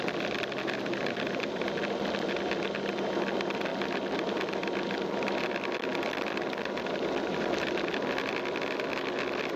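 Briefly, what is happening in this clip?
Two-wheeler engine running steadily with wind rushing over the bike at road speed, recorded from a camera mounted on the bike. It is loud and even throughout, with no change in pace.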